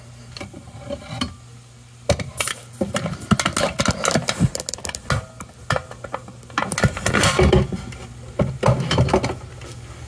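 Handling noise from the recording camera being taken up and carried: after a quiet start, a rapid, irregular string of knocks, clicks and rubbing begins about two seconds in, with the loudest knock near seven and a half seconds in.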